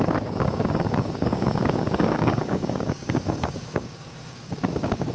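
Speedboat engine running under way while towing a parasail, with wind buffeting and crackling on the microphone; the sound eases briefly a little past the middle.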